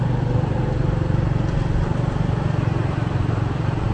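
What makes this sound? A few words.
road traffic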